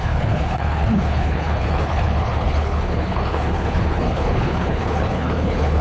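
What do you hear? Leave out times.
Tractor diesel engine running steadily at a constant pace.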